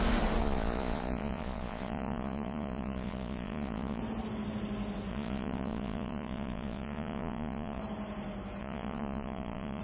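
Rowing machine flywheels running with a steady hum that rises slightly in pitch and loudness every couple of seconds, once per stroke.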